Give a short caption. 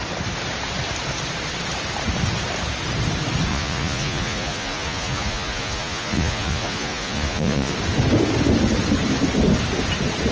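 Steady heavy rain with deep rolling thunder.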